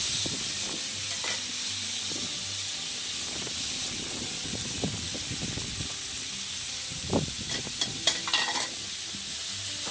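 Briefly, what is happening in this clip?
Vegetables sizzling steadily in a hot cast iron skillet over a charcoal kamado fire, with ingredients tipped in from metal bowls. Occasional short knocks and clinks of bowl and utensils against the pan.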